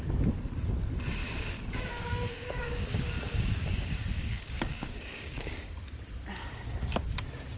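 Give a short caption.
Mountain bike rolling down a dirt singletrack: tyre and trail rumble with the bike's rattles and clicks, and a ratcheting rear freehub buzzing while the rider coasts, with wind on the microphone.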